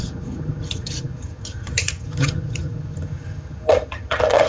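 Scissors cutting a clear plastic envelope pocket: a run of short crisp snips, with a couple of louder cuts near the end.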